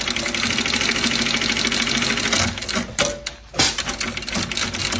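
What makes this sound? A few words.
sewing machine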